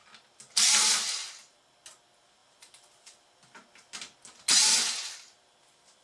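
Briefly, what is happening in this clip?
Disassembly of a plastic laptop case by hand.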